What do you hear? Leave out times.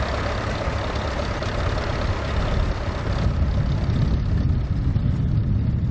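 Vintage tractor engines running while pulling ploughs, heard in several shots one after another. The sound changes abruptly at each cut.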